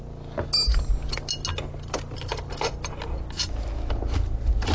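Irregular metal clicks and clinks as a battery hold-down bracket and its bolts are fitted over a car battery, with one bright metallic ring about a second in. A low rumble runs underneath.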